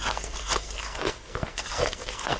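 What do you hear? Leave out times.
Crushed ice being bitten and chewed close to the microphone: a steady run of irregular crisp crunches.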